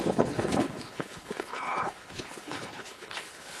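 People pushing a car stuck in snow: a flurry of boots scuffing and jackets rustling against the car, then a single short strained call about two seconds in.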